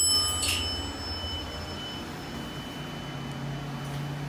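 Elevator chime dinging once, a bell-like tone with several high overtones that rings and fades over about two seconds, with a brief click just after it. A steady low hum from the running elevator continues underneath.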